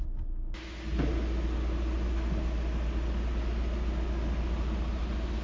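Steady low engine rumble. About half a second in it gives way to a louder, steady mechanical running: a deep hum under an even hiss, with no change in pace.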